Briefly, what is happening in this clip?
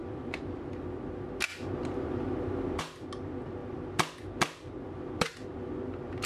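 Tokyo Marui Hi-Capa gas blowback airsoft pistol being test-fired after repair, its slide cycling with a sharp crack on each shot, about eleven shots spaced irregularly.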